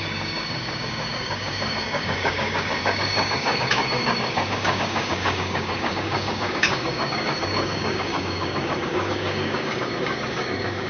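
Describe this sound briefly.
Steam train running past.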